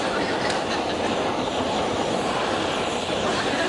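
Hand-held gas torch flame burning with a steady hiss while being played over a vinyl record on a car's body, with a short laugh at the start.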